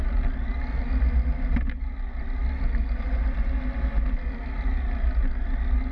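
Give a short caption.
Onboard sound of a remote-control racing car driving on a paved road: a loud, steady low rumble of road vibration and wind on the body-mounted camera, with the car's motor whine rising and falling as it speeds up and slows.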